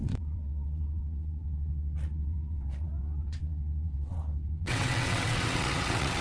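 A steady low rumble with a few light clicks and knocks.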